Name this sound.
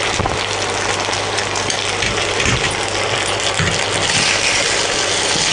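frying food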